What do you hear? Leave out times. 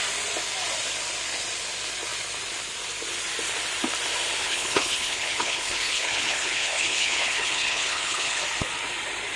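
Whole chickens sizzling as they fry in a large blackened pot, a steady hissing sizzle, with a metal spatula turning them and clinking against the pot a couple of times.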